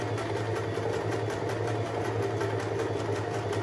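AEG NM 1714 domestic sewing machine running at a steady speed while sewing a row of stretch stitch. Its electric motor hums under a rapid, even clatter of needle strokes.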